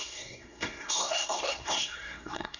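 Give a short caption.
A man's voice: short coughs and a few brief murmured sounds without clear words.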